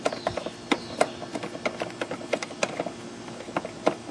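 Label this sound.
knob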